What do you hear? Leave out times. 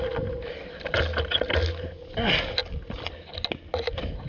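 Wind rumbling on the handlebar-mounted camera's microphone, with scattered knocks and scrapes as a hand handles the camera and bars.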